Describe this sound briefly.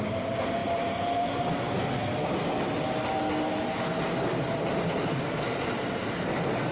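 Electric train pulling out.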